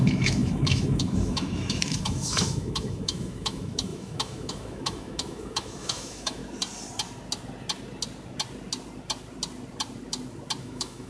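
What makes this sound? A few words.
car engine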